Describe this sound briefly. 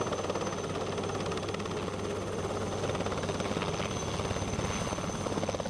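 Helicopter hovering low overhead with a loaded fertiliser bucket slung beneath it, its rotor and engine running steadily.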